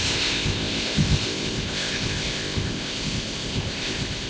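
Steady hiss of steam from a standing steam locomotive close by, with a rough low rumble underneath.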